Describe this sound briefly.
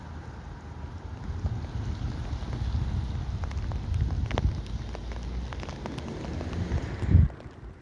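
Rain falling, with many small drop clicks, and wind rumbling on the microphone.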